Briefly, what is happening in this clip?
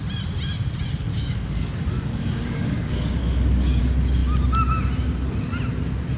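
Outdoor ambience.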